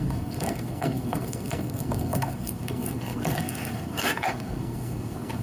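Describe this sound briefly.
Small folding knife slicing a sausage on a plastic tray: scattered soft clicks and taps as the blade cuts through the casing and meets the tray.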